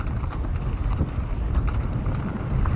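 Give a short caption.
Wind buffeting the action camera's microphone as a downhill mountain bike descends fast on a gravel forest track, with tyres crunching over gravel and the bike rattling over bumps.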